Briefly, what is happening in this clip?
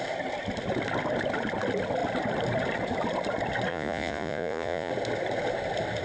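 Scuba regulator breathing underwater.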